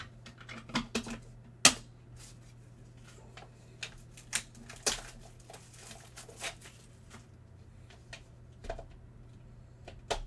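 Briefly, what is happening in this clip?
Hands handling hard plastic trading-card cases and card packaging: an uneven run of sharp clicks and taps with light rustling.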